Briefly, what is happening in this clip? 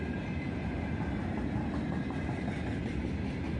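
Freight train of open gondola wagons rolling past close by: a steady loud rumble and clatter of steel wheels on the rails, with a faint, wavering high ringing from the wheels above it.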